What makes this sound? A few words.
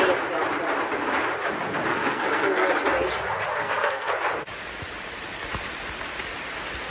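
rain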